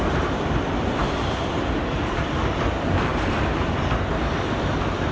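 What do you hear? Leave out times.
Steady rumble of an R160B subway car's wheels on the rails, heard from inside the car as the train runs through a tunnel.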